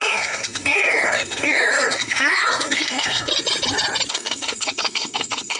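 White-breasted waterhen calling: harsh, rasping croaks for the first few seconds, then a fast, even run of clicking pulses, about eight a second.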